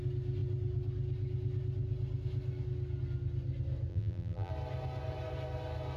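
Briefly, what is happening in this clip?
Amtrak GE Dash 8-32BWH locomotive running with a steady low rumble.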